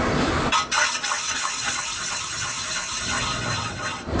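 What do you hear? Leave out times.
Lathe tool taking the first rough cut across a cast iron pot lid.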